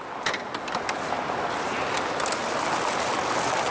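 City street ambience fading in: a steady wash of traffic noise, with a sharp clack about half a second in and a few lighter knocks.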